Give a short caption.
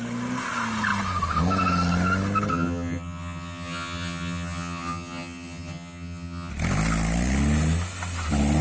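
BMW 3 Series drift cars sliding around a tyre barrier: engines revving up and down over and over while the tyres squeal.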